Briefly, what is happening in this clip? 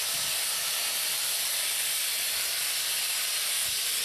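Narrow-gauge steam locomotive NM25 blowing steam from its open cylinder drain cocks as it moves off slowly.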